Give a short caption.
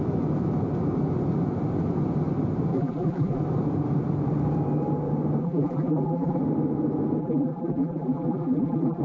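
Airbus A320 cabin noise during descent: a steady drone of the jet engines and airflow heard from a seat over the wing.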